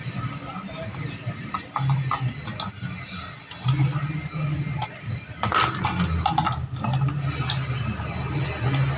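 Scattered light plastic clicks and taps from a Toyota Vios Gen1 fuel pump module being handled while its fuel pump wiring connector is worked loose with a screwdriver, with one sharper click about six seconds in.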